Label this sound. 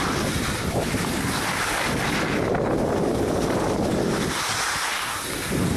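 wind noise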